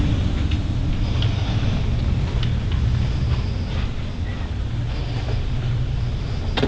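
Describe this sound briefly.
A steady low rumble with a few faint taps and clicks.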